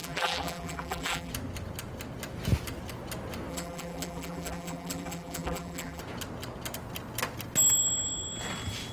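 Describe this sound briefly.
Kitchen clatter of dishes and utensils being handled.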